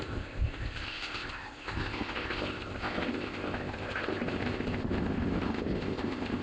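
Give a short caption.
Mountain bike rolling fast down a leafy, loose dirt trail: a steady rushing of tyres over leaves and dirt with a low rumble, and a couple of sharp knocks from the bike hitting bumps.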